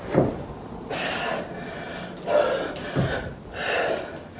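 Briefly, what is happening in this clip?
Hard, gasping breaths of a woman lifting a pair of dumbbells overhead rep after rep, a loud breath in and out with each rep.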